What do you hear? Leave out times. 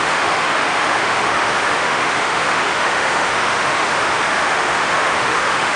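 Steady rush of wind on the microphone of a moving motorbike, over the hum of surrounding motorbike and car traffic.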